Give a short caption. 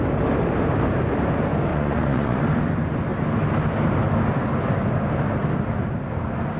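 Four F117 turbofan engines of a Boeing C-17 Globemaster III climbing away after takeoff.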